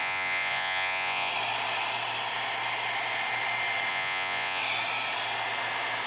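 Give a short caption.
Handheld hair dryer running steadily, blowing wet acrylic pour paint across the canvas in a Dutch pour; a rush of air with a steady high whine.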